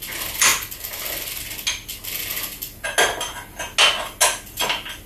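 Metal clinks and scrapes of a spanner tightening a pedal into the left crank arm of a folding e-bike, turned counterclockwise on the pedal's reverse thread. Irregular sharp clanks, several of them between about two and a half and four and a half seconds in.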